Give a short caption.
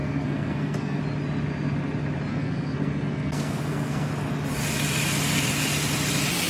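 A few light knocks and taps of kitchen handling.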